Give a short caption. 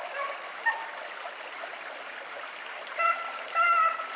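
A pack of rabbit hounds baying in several overlapping voices while running a cottontail's trail.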